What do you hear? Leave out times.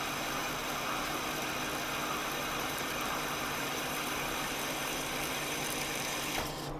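Monarch engine lathe turning a chrome-plated steel roller, the tool cutting under coolant: a steady hiss over the machine's running hum.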